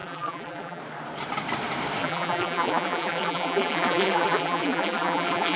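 Small waves washing up onto a sandy beach and draining back. The wash swells about one and a half seconds in and peaks around the middle and again near the end, over a faint steady low hum.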